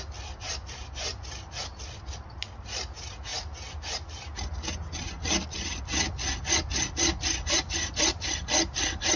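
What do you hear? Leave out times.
Bow saw cutting through a thick fallen branch in steady back-and-forth strokes.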